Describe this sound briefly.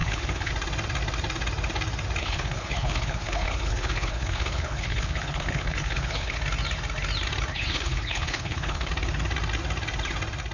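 Tractor engine running steadily at idle-like speed, with a heavy low rumble.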